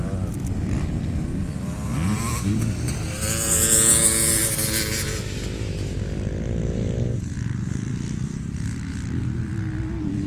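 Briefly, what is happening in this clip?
Motocross dirt bikes revving and accelerating around the track, engine pitch rising and falling with the throttle.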